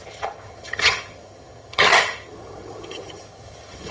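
A pistol handled in an inside-the-waistband holster worn on an elastic belly band: three short sharp clicks, the loudest about two seconds in, followed by faint rustling of clothing and fabric.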